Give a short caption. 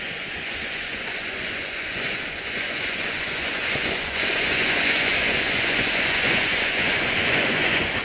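Ground fountain firework spraying sparks with a steady, building hiss.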